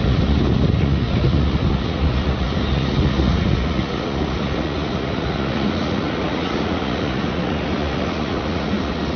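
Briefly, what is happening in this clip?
Airbus A321-231 airliner's twin IAE V2500 turbofan engines at climb thrust just after takeoff, a continuous jet rumble from an aircraft passing overhead.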